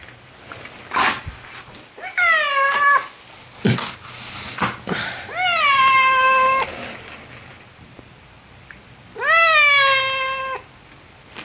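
Domestic cat meowing three times, each a drawn-out call that rises, falls and levels off. A few sharp knocks fall between the first two meows and are the loudest sounds.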